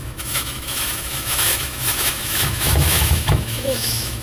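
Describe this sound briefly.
Tap water running into a stainless-steel sink while whole carp are rinsed by hand in a plastic bowl, with scattered knocks and splashes from the handling.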